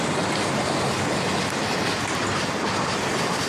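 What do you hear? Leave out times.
Cars of a CP Rail continuous welded rail train rolling past, steel wheels clattering over the track.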